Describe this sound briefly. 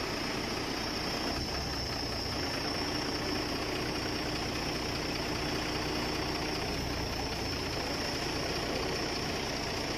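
Crane truck's engine idling steadily.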